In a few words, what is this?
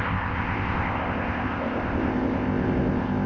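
traffic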